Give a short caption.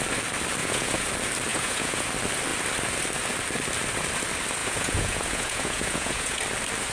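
Steady rain falling, an even hiss with scattered sharp ticks of single drops landing close by.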